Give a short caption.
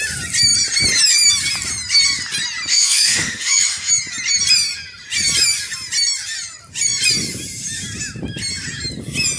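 A flock of gulls calling over and over, many short, falling, squealing calls overlapping one another.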